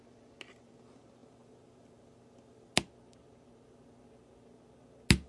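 Two sharp clicks a little over two seconds apart as the preamp is switched on and then off, with a faint high steady tone while it is on. Otherwise only a quiet steady background from the oscilloscope's fan, and no hiss from the speaker: the preamp noise is gone now that a 4.7K resistor is in series with the amplifier's input.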